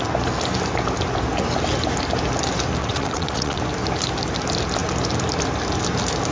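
Thick tomato-and-paneer gravy simmering in a cast iron kadai, with many small bubbles popping throughout over a steady low hum.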